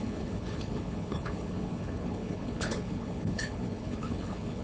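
A few small sharp clicks and taps over near-silent room tone: metal fidget spinners and their round tin cases being handled. The loudest click comes about two and a half seconds in, with another shortly after and one near the end.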